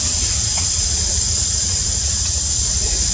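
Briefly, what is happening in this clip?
Steady high-pitched insect chorus over a low background hum.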